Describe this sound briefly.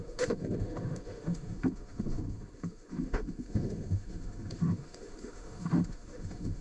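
Muffled underwater sound picked up through a camera housing: water rushing and sloshing over it with irregular low thumps as it moves, and occasional sharp clicks.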